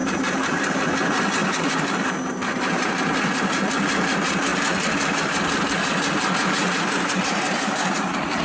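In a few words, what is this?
pellet mill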